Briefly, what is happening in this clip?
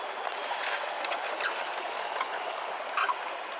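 Steady rushing of running water, like a nearby stream.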